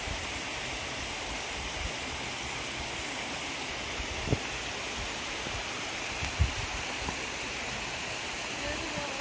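Steady rush of water from a small creek waterfall on low flow after no rain. Two brief low thumps about four and six seconds in.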